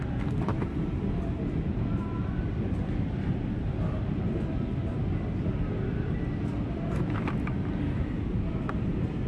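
Steady low rumble of indoor store background noise, with a couple of faint clicks from handling.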